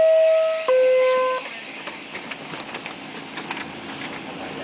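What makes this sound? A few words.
door chime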